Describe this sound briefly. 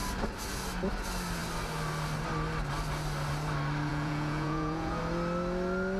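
Supercharged Lotus Exige's engine at full throttle, heard from inside the cockpit: the pitch climbs as it revs out and drops sharply at each upshift.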